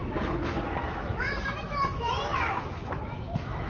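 Children playing, with high voices calling out in the background, loudest about halfway through.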